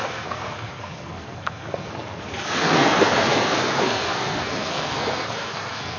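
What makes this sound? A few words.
ocean waves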